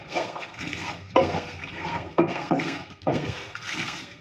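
A wooden spatula stirring whole spices (bay leaves, coriander seeds and other seeds) around a nonstick pan as they roast. The spices scrape and rattle against the pan in uneven strokes, about two a second.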